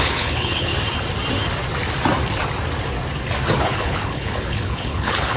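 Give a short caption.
Pool water splashing and sloshing as a child swims.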